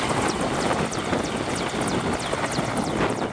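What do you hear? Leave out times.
Mi-8 helicopter's twin turboshaft engines and main rotor running at speed, with a steady high turbine whine over the dense rotor and engine noise.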